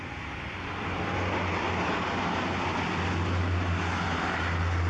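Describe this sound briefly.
Turbo Commander's twin Garrett TPE331 turboprops on approach and landing rollout.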